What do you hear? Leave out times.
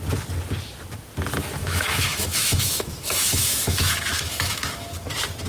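A sheet of A5 paper being folded by hand: the paper slides and rustles while fingers press and smooth it along its folds, with a few sharper crackles and soft knocks.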